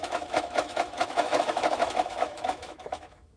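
Electric sewing machine stitching at a quick, steady rate, with rapid even needle strokes over a steady motor tone, stopping abruptly shortly before the end.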